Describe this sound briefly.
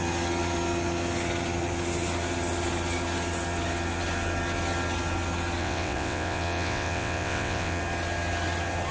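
Screw-type oil expeller running under load, its electric drive and pressing screw giving a steady mechanical drone with a strong low hum.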